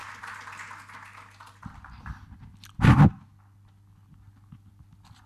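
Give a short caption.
Handling noise on a live microphone.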